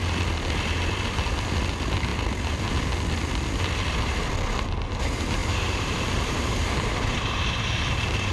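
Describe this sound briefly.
Skydiving freefall wind rushing over a helmet-mounted camera's microphone: a loud, steady, deep wind noise that does not let up.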